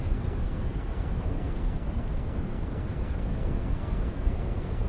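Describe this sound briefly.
Steady, loud low rumble with no speech and no distinct events, unchanging throughout.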